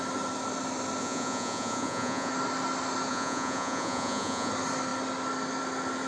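Panasonic EH-ND11 hair dryer running on its high setting, running strongly: a steady rush of air with a steady motor hum under it.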